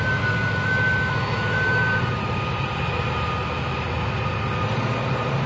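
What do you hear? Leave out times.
Large mining haul truck reversing.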